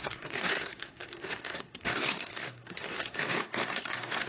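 Clear plastic bag crinkling in irregular bursts as hands pull it off a chrome floorboard cover.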